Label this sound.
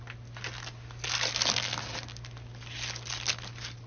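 plastic film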